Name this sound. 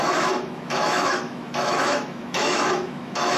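file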